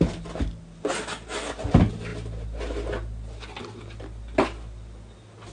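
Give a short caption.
Cardboard shipping case being handled, cut open and unpacked by hand.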